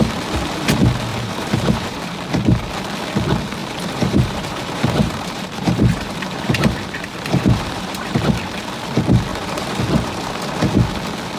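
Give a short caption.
Heavy rain pelting a car's roof and windshield in a steady hiss.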